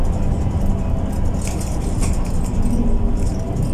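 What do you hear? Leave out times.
Cabin sound of a MAN Lion's City Ü A20 bus on the move: a steady low rumble of engine and road, with scattered light rattling and jingling of the interior fittings.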